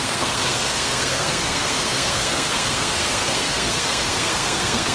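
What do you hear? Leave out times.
Steady rush of water from a rocky mountain river.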